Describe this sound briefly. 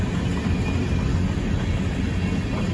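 Empty coal hopper cars of a freight train rolling past: a steady low rumble of steel wheels on rail, with occasional faint clicks.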